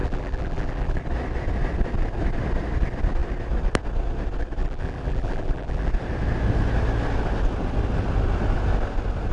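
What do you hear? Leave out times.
BMW motorcycle riding at speed, its engine note rising and falling gently, under a steady low rumble of wind on the microphone.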